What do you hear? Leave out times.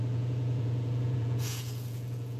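Rohu fish pieces shallow-frying in mustard oil in a nonstick pan, sizzling over a steady low hum.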